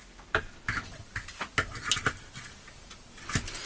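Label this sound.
handling noise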